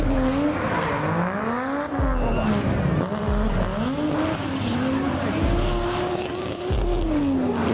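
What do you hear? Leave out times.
Drift cars' engines revving up and down again and again through a drift run.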